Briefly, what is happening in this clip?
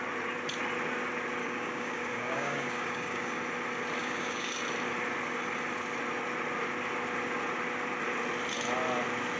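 Electric wood lathe running steadily with a hum while a long hand chisel is held against the spinning wooden cot leg, giving a continuous rough scraping hiss of wood being turned.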